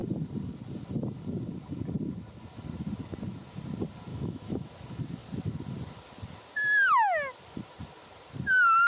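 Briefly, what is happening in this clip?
Elk calling.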